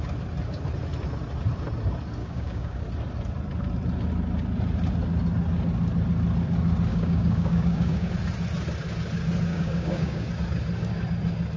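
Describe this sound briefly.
A vehicle engine running under way, heard from inside the cab as it drives along a dirt track.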